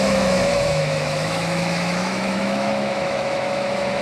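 Suzuki Jimny engine held at high revs under load as the 4x4 pushes through tall brush. The pitch sags about a second in, climbs back, and falls off near the end.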